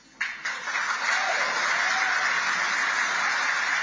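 Large audience applauding: dense, steady clapping that breaks out suddenly about half a second in, after a short silence.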